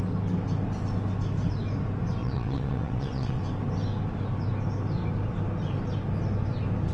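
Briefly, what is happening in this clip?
Steady low machine hum, with small birds chirping faintly throughout.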